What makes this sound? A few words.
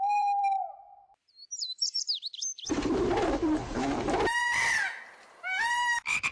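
animal calls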